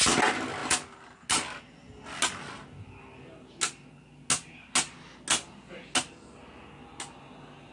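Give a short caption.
Two Beyblade Burst spinning tops battling in a plastic stadium.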